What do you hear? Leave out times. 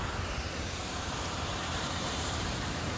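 Motor traffic passing close by on a two-lane road.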